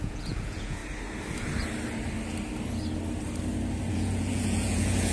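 A car approaching on the road, its engine hum and tyre noise growing louder over the last few seconds.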